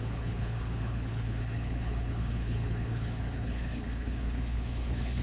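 Flatbed tow truck's engine running steadily with a low hum while it winches a flooded car out of the water.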